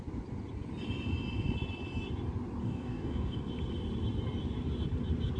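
Wind buffeting the microphone, a steady low rumble. Faint high, steady tones sound briefly about a second in and again for a few seconds after.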